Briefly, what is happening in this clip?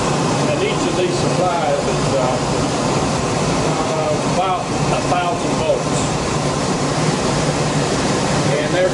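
Steady equipment noise of a high-power broadcast transmitter hall: an even rush of cooling air and machinery with a low hum underneath, unchanging throughout.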